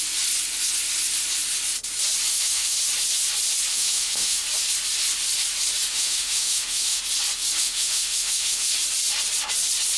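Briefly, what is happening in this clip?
Cloth polishing ball rubbed briskly over bare wood veneer, working a powder-and-shellac mixture into the pores before French polishing: a dry, hissing scrub.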